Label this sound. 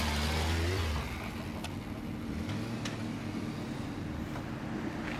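motorcycle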